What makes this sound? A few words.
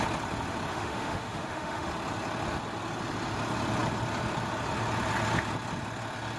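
diesel truck engine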